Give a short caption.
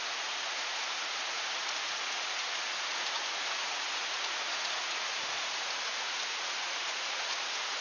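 Steady downpour of thunderstorm rain, an even hiss of drops striking an asphalt driveway and lawn.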